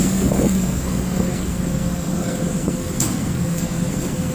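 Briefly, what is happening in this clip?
Lada Niva's four-cylinder engine idling steadily while the car stands in a shallow river, with water flowing around it. A few light knocks sound from the car.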